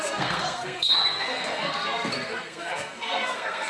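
A basketball bouncing on a hardwood gym floor amid shouting voices of players and spectators that echo in the hall, with a short shrill whistle blast about a second in.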